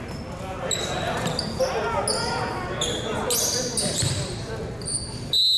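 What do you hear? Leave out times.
Players' voices calling out in a reverberant gymnasium, with short sneaker squeaks on the hardwood court and a ball bouncing on the floor.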